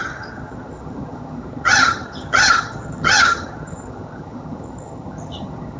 Sound effects > Animals
A flock of angry crows cawing from treetop to treetop.